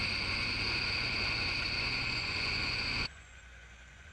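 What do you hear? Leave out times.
Bandit Beast 3680 horizontal grinder running under load while grinding firewood logs into chips, its engine and grinding drum making a loud steady drone with a high whine.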